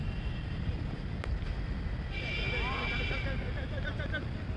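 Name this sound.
wind noise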